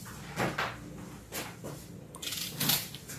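A few short, soft knocks and rustles of kitchen things being handled, about one a second with a small cluster near the end, over a faint steady low hum.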